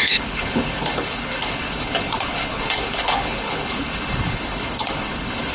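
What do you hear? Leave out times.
A steel pot with spinach in water being handled.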